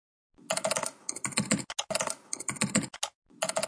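Typing on a computer keyboard: bursts of rapid key clicks in several runs, starting about half a second in.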